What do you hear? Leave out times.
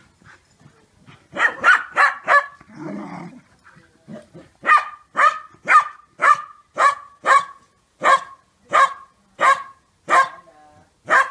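Two dogs at rough play.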